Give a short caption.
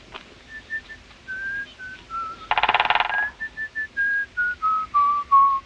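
Whistling: a wandering tune of clear single notes, some held, some sliding up or down, rising and falling in pitch.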